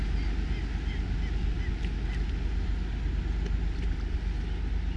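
A steady low rumble, with a run of short high bird chirps in the first two seconds.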